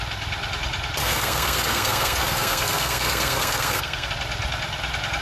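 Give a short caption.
Engine of a home-rebuilt rice harvester running steadily with a low rumble.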